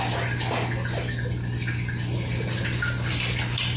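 A dog sniffing and snuffling faintly at a hardwood floor over a steady low room hum, with a few light ticks and a slightly sharper one near the end.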